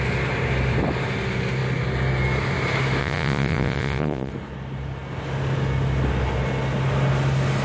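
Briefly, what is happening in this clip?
Fishing boat's motor running steadily at one unchanging pitch, with wind rushing on the microphone.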